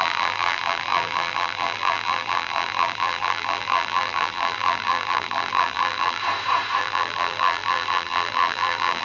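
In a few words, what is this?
model locomotive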